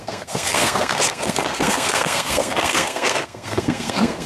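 Paper and cardboard packaging of a MacBook Pro box rustling and scraping as it is handled, in an irregular run of crinkles and small knocks.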